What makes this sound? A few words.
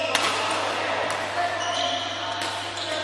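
badminton racket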